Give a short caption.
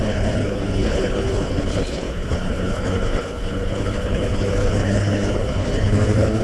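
Benelli 302R's parallel-twin engine pulling through the gears on a winding road.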